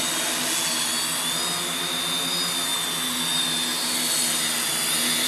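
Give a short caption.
Waterproof AquaCopter quadcopter hovering in wind and rain: the steady buzz of its motors and propellers, its pitch wavering as the motors speed up and slow down, over a hiss of wind and rain.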